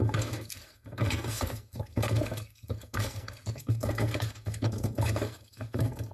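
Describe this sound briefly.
Hands washing raw chicken drumsticks rubbed with salt in water.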